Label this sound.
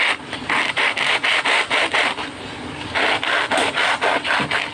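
bread knife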